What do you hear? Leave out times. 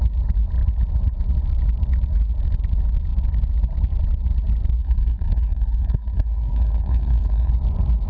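Steady wind rumble on the microphone of a camera riding along on a road bicycle.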